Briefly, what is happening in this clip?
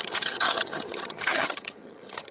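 Trading card pack's plastic-foil wrapper crinkling and crumpling in the hands as the pack is opened.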